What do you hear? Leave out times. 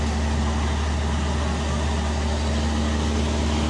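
Busy street traffic: a steady low engine hum under a general wash of road noise from cars, motorbikes and auto-rickshaws.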